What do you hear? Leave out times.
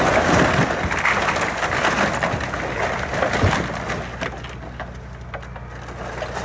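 An old wooden barn collapsing under an excavator.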